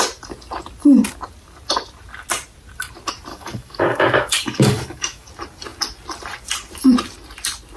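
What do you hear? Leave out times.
Close-up mouth sounds of a person eating saucy king crab seafood boil: wet chewing, lip smacks and scattered clicks, with a few short hums.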